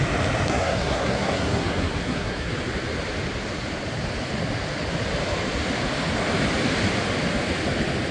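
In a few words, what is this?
ocean surf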